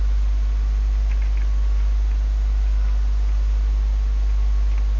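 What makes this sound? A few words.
electrical hum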